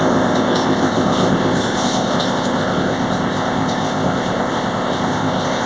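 Steady, even rush of air from an electric floor fan running.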